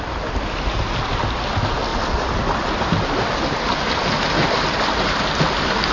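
Fast-flowing stream rushing under a footbridge: a steady wash of water noise that grows a little louder about half a second in, with some wind rumble on the microphone.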